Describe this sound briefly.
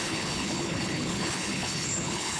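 A long Norfolk Southern freight train's cars rolling slowly past on curved track, steel wheels squealing against the rails with high, steady tones over the rumble and clatter of the cars.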